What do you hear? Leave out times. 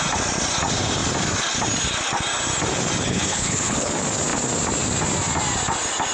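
A steady, loud hiss with scattered clanks and a few short squealing glides, a sound track laid over the montage rather than anything heard in the picture.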